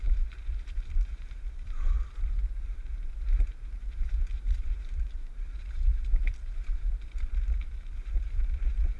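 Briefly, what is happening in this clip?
Bicycle ridden along an unpaved towpath, heard through a GoPro on the bike: a low, fluctuating rumble of wind and tyre noise with scattered small ticks and rattles.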